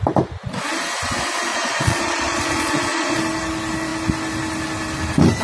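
Cordless drill running steadily with a steady whine as it bores a pilot hole through corrugated roof sheeting. There are short knocks just before it starts and a louder knock as it stops near the end.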